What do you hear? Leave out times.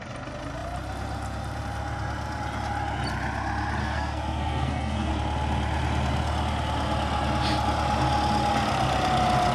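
Belarus tractor's diesel engine running as it pushes a front dozer blade through scrub, with a steady low rumble.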